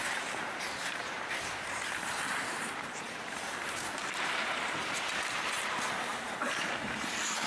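Ice hockey skates scraping and carving on the ice, a steady hiss that swells and eases, with scattered sharp clacks of sticks and puck.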